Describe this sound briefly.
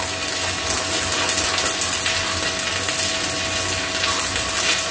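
Stick-welding arc crackling and sizzling as a Truper SOIN-110/130 inverter welder burns a 1/8" E6013 rod on 14-gauge steel sheet.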